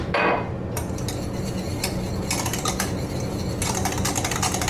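Wire whisk clinking and scraping against a stainless steel saucepan while whisking butter and whisky into a cream sauce: scattered taps at first, then quick steady whisking near the end.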